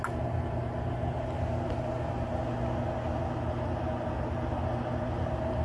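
Steady hum of an old York air handler's blower running, with a single sharp click about a third of half a second in.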